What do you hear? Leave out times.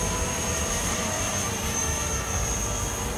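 Blade 450 3D electric RC helicopter flying aerobatics, a steady high whine over a rotor wash that swells and sweeps in pitch as it manoeuvres.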